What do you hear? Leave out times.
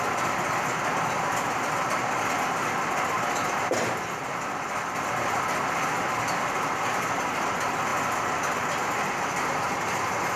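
A steady machine hum with a few knocks and thuds as blocks of ice are handled.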